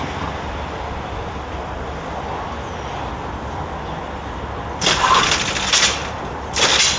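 Steady low background rumble. About four and a half seconds in, a metal-and-glass door clanks and rattles open as its push bar is worked, with two more sharp clanks over the next two seconds.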